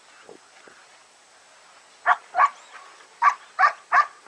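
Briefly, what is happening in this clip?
Three-month-old German Shepherd puppy barking: a quick run of about a dozen short barks.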